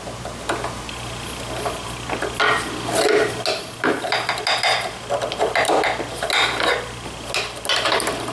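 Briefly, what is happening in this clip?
Irregular small metallic clicks and scrapes of scissor tips catching and slipping on a steel internal snap ring on a planer shaft as they try to compress it. They come in clusters.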